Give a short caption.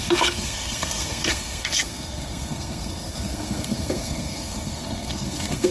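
Cooking utensil knocking and scraping against a pan of turmeric-marinated fish frying.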